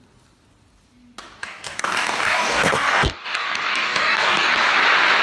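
A faint last piano note dies away, then audience applause breaks out about a second in and builds to a steady level. Two loud thumps close to the microphone come near the middle.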